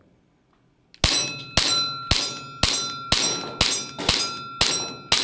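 VFC SIG AIR M18 gas blowback airsoft pistol firing nine shots at an even pace of about two a second, starting a little over half a second in. Each shot is a sharp crack as the slide cycles, followed by a metallic ring.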